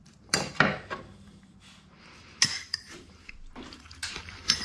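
Metal serving spoons clinking and scraping against a wooden salad bowl and a small ceramic bowl while salad is spooned out, with sharp clinks about one second and two and a half seconds in.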